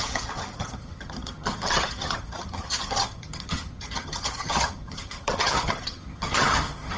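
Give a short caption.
Hockey card blaster box and its card packs being torn open by hand: wrappers crinkling and tearing in irregular bursts.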